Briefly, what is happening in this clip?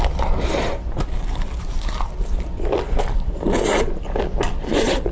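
Close-miked biting and chewing of a mouthful of rice wrapped in unroasted dried laver (gim). The sheet crackles and crunches as it is chewed, in quick small clicks.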